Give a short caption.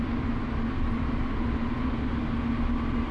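Running sound inside a Chiba New Town Railway 9100-series electric train car with a Toyo GTO inverter, travelling between stations. The wheels rumble steadily on the rails under a steady hum that holds one pitch throughout, as at a constant speed.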